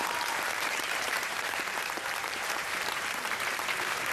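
Large crowd applauding, a steady dense clatter of many hands clapping at once.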